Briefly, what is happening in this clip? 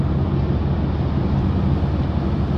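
Steady low drone of a boat's diesel engine running under way, with an even hiss of wind and water over it.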